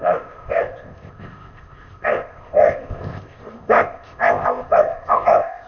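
A dog barking in short, sharp barks. Two come close together, then after a pause of about a second a faster run of seven more follows, some only a fraction of a second apart, while dogs run and play.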